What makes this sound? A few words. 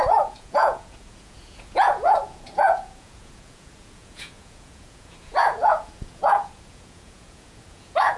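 dog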